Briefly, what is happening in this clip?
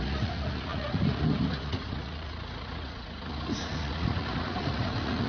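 Engine of a heavily loaded six-wheel-drive logging truck labouring over rough mud, its pitch rising and falling as the revs change. A couple of short clunks come from the truck as it lurches, with its front wheels lifting off the ground.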